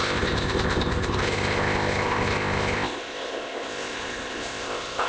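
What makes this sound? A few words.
pressure washer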